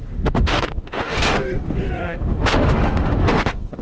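Wind rushing over an action camera's microphone during a rope-jump freefall and swing: a loud rumbling buffet that comes in repeated gusts, with a few brief pitched cries mixed in.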